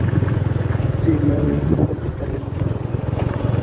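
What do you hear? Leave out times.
Wind buffeting the camera microphone: a steady, gusty low rumble.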